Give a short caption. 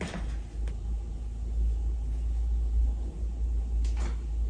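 Scattered light clicks and knocks of household handling.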